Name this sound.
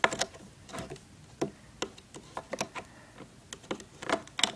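loom hook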